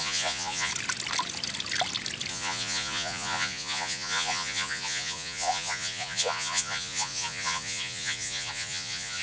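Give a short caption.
Small garden waterfall: water pouring from a tipped clay pot and trickling over rocks into a pool, a steady splashing dotted with many small drips.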